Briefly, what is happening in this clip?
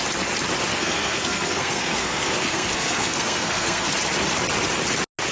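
Heavy downpour of rain, a steady, even hiss.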